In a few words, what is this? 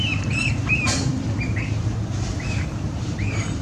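animal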